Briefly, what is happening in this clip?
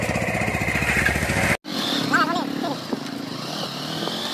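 Motorcycle engines idling close by, with a steady, even firing pulse.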